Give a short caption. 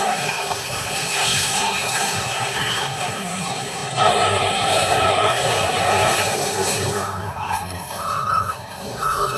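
Sugarcane harvester and the tractor hauling its cane trailer running in the field: a steady machine din.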